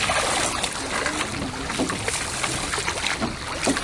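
Water splashing and sloshing around a rowing boat and its oars as the crew rows, over a steady rush of wind.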